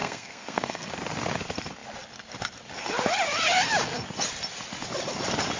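Nylon hammock and mosquito netting rustling and crackling as a person shifts and climbs about in it. About halfway through, a short wavering squeak-like call rises and falls for under a second, the loudest sound.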